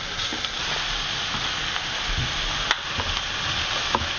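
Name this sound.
frying pan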